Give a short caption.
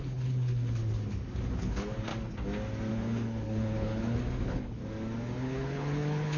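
Racing car engine under hard throttle, its pitch climbing and dropping back sharply several times.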